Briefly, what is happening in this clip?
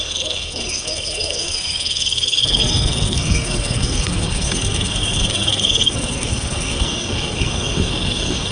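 Night-time crickets chirping in a steady chorus.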